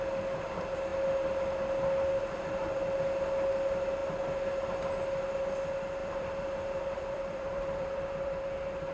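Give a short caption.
Docklands Light Railway train pulling away and picking up speed, heard from inside the front of the car.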